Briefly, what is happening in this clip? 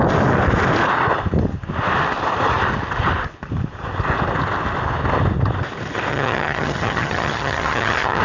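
Wind buffeting the microphone of a camera carried by a skier at speed, mixed with the skis scraping over groomed snow. The rushing is loud and dips briefly a few times.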